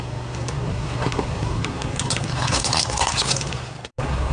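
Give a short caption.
A car tyre rolling over small objects and crushing them: about five separate bouts of loud cracking and crunching, with the low hum of the slow-moving car between them.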